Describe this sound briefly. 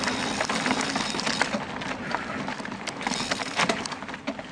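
Mountain bike riding a dirt forest trail: tyres rolling over dirt and roots, with the chain and frame rattling and the freewheel hub ticking.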